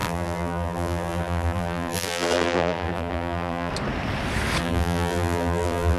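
A Raudi Tipo C match cracker, a vintage Italian friction-lit firecracker, goes off with a single bang about two seconds in. It is heard from some distance, and the report trails off over about half a second.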